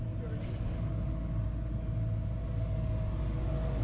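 Diesel engine of a wheeled excavator running close by: a steady low rumble with a steady whine above it.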